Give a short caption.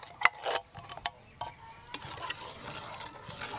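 Chickens clucking.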